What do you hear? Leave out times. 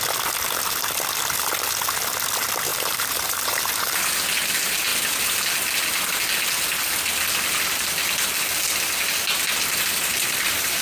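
Heavy rain, with water streaming off the roof edge and splashing into a puddle.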